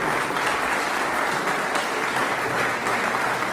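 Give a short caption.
Audience applauding steadily, dense clapping with no breaks.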